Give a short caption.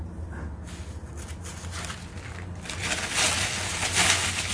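A sheet of paper being picked up, folded and handled.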